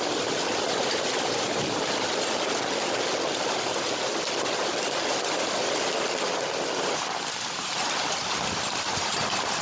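Hailstorm: hailstones and rain pelting down, a dense steady patter of countless small hits on the street and ledges.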